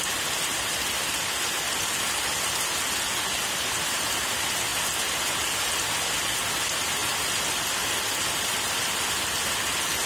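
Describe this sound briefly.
Steady rainfall: an even, continuous hiss with a few slightly louder single drop taps.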